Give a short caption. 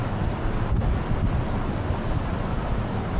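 Steady background hiss of room noise, broken by a few short low thumps.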